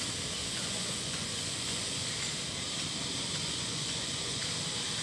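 Steady, even hiss, strongest in the high range, with no distinct events.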